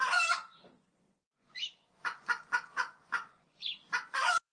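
Chicken squawking: a loud screech, then a quick run of about five clucks, and a final loud squawk that cuts off suddenly.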